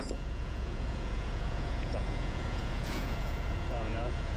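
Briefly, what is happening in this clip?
Steel tie-down chains rattling and clanking as they are dragged out of a storage box and laid across a wooden deck, with a ratchet load binder handled among them. A few sharper metal clanks stand out, and a steady low engine drone runs underneath.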